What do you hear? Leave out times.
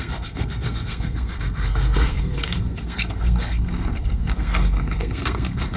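Pipe cleaner being pushed through the stem of a new tobacco pipe to clear out dust, a faint scratchy rubbing in many short irregular strokes.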